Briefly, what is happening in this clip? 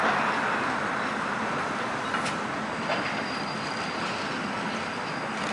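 Trams, a Tatra T3 and a Škoda 15T, running on street tracks with road traffic passing.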